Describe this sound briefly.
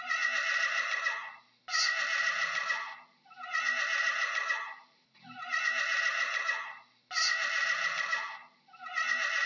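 Horse whinnying.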